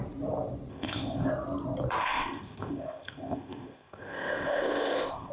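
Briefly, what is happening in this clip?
Soft close-up chewing of spicy instant noodles.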